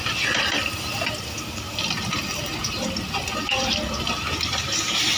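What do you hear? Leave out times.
Pakoras deep-frying in hot oil in a kadhai over a wood fire: a steady sizzle, with a few sharp clicks.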